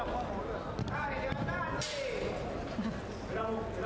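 Players' shouts and calls during an indoor five-a-side football game, with one sharp ball strike about two seconds in that rings on in the hall.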